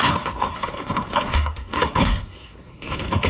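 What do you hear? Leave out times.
A phone camera being handled and carried through a doorway.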